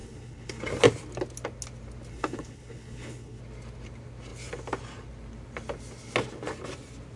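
Handling noise: scattered light clicks and knocks of hard plastic as a Hakko FR-301 desoldering gun is lifted out of its moulded plastic carry case and turned over in the hands, the sharpest knock about a second in. A low steady hum runs underneath.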